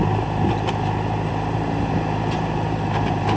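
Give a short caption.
Diesel engines of a Farmtrac 45 tractor and a JCB backhoe loader running steadily.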